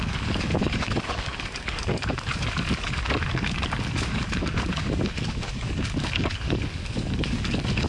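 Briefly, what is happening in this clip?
Steel hardtail mountain bike running fast down a rocky, leaf-covered trail: a dense rattle of tyres over stones and dry leaves, chain and frame clatter, and wind on the helmet microphone.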